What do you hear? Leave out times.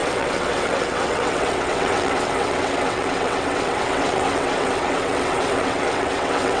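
Turbocharged Isuzu marine diesel engine running steadily at low revs.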